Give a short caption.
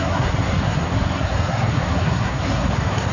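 Steady rush of water pouring into a canal lock through its opened paddles as the lock fills, with a low rumble underneath.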